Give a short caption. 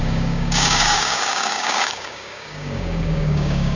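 Car engine running low as a tyre rolls slowly over things on asphalt, with two loud bursts of crunching as objects are crushed under the tyre.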